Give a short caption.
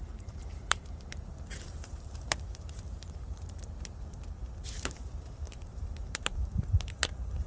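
Open wood fire crackling, with irregular sharp pops from the burning logs over a low, steady rumble of wind on the microphone.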